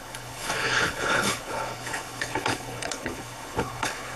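Hands handling a foil packet and a paper lint-free wiper: a soft rustle, then a scatter of light, crisp clicks and crinkles.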